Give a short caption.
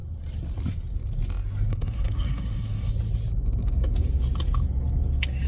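Steady low rumble of a car driving, heard inside the cabin: engine and tyre noise from the road.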